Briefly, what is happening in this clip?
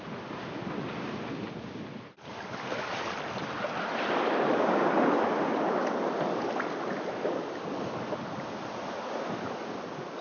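Choppy water rushing and splashing along the hull of a sailboat under way, mixed with heavy wind buffeting the microphone.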